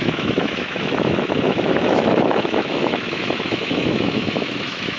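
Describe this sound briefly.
International DT466 turbo diesel truck running.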